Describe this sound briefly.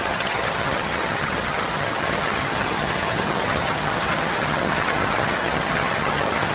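Steady rain pattering on leafy plants, an even hiss of falling drops.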